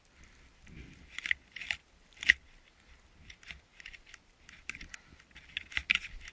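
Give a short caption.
Snowboard riding through deep powder snow: a run of irregular crunches and scrapes of the board against the snow.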